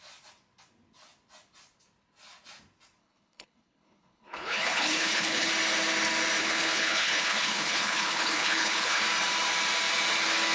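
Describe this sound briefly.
A gloved hand scrapes and spreads dirt across a wooden board in short rubbing strokes.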